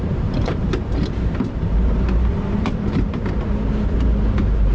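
Scattered light metallic clicks and knocks of a car window regulator being handled and worked into place inside a bare door frame. A steady low hum comes in about two seconds in and runs under them.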